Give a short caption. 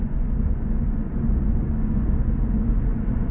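Car driving along a road: steady low rumble of tyres and engine with a low hum.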